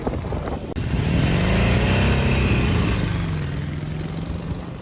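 Harley-Davidson Iron 883's V-twin engine as the motorcycle rides past. About a second in its sound swells, the pitch rises and then falls as it goes by, and it fades as the bike moves away.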